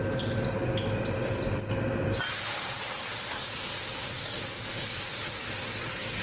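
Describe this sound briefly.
Garlic sizzling in hot oil in a steel wok, with a metal spatula scraping and clicking against the pan.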